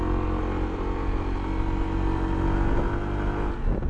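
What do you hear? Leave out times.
Honda ADV 150 scooter's single-cylinder engine idling.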